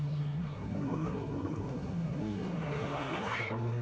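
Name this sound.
car exhaust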